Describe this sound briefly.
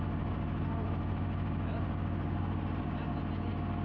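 Steady, loud drone of a running engine, low and even throughout.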